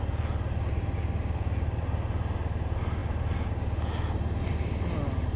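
Motorcycle engine running steadily under way, with road and wind noise, heard from on the moving bike.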